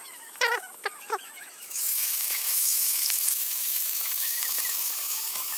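Fish frying in hot oil in an iron wok. A loud, even sizzle starts about one and a half seconds in, after three short squeaky sounds.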